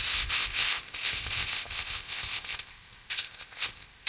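Rubber brayer rolled over tissue paper laid on an inked gel printing plate, then a hand rubbing the tissue down onto the plate: scratchy rustling strokes with a short pause about three seconds in.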